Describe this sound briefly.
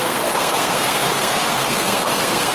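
Heavy summer downpour: a dense, steady hiss of rain with scattered drop ticks.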